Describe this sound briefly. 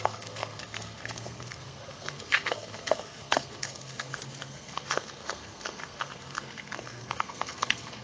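American Pit Bull Terrier chewing and gnawing raw meat on the bone, with irregular sharp clicks and crunches of teeth on meat and bone.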